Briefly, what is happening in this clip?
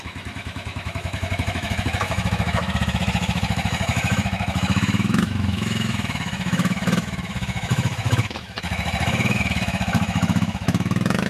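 Vintage trial motorcycle engine working at low speed, blipped and revved over and over, its pitch rising on each throttle opening and dropping back between them.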